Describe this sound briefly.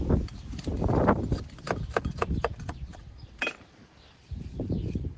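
A knife and a cleaver working a wooden stick against a tree-stump block: scraping, low rumbling handling noise, and a few sharp wooden knocks and clicks.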